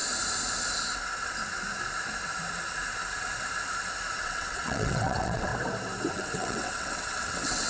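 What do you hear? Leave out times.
Scuba diver breathing through a regulator underwater, over a steady hiss: a short high hiss on each inhale.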